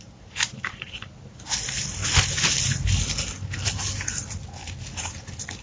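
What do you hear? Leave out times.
Plastic bubble wrap around a portable radio crinkling and crackling as it is handled.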